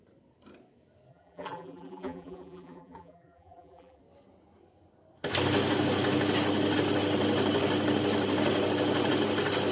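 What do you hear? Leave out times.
A few light clicks and knocks of metal tools being handled.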